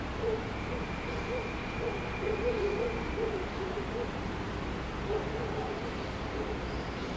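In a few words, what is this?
pigeon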